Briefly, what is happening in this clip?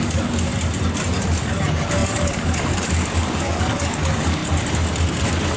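Street noise: a vehicle engine running with a steady low rumble, with voices mixed in.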